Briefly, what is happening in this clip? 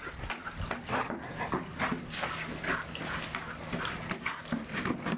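A dog playing rough with a plastic watering can: the can knocks, clatters and scrapes over and over across the patio and lawn as the dog pushes and bites it, with the dog's own noises mixed in.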